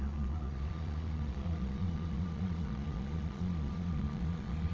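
Jet airliner's engines and air system heard from inside the passenger cabin: a steady low rumble with a steady hum that grows stronger about one and a half seconds in.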